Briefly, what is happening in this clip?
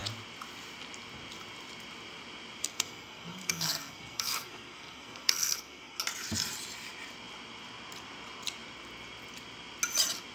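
Metal fork scraping and clinking against a ceramic plate as the last of the spaghetti and sauce is gathered up, in scattered short scrapes and clicks.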